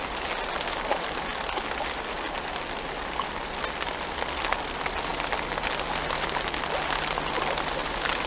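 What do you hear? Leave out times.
Steady rain, a dense patter of drops, heard from under a fishing bivvy.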